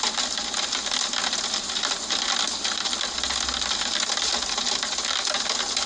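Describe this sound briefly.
Steady rain falling on a window pane: a dense, continuous run of small drop ticks over an even hiss.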